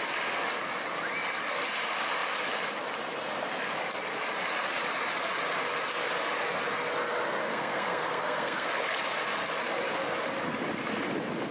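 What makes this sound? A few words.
wind and waves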